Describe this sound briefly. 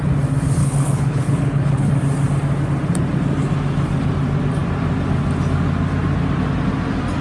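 Engines of the lake freighter Manitoulin running as the ship passes close by: a steady low drone with a deep, even hum.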